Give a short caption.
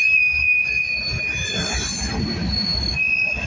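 Freight cars of a Union Pacific manifest train rolling past, a steady rumble of steel wheels on rail with occasional knocks.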